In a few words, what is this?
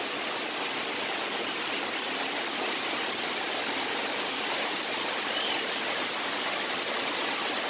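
rain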